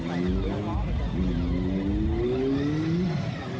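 Honda ST touring motorcycle's V4 engine pulling away under acceleration. Its pitch rises, drops at a gear change about half a second in, then climbs again through the next gear before easing off near the end.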